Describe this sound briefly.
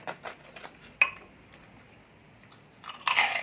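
Close-miked eating: crackly chewing and crunching of crispy deep-fried pork knuckle skin.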